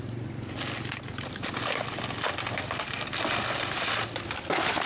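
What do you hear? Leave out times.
Dry, rotting oil palm frond bases and trunk fibre being torn and broken apart by hand.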